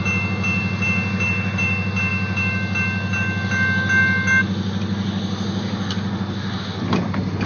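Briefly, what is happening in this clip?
Iron ore train being shoved by a CN EMD SD50F diesel: a steady low engine drone.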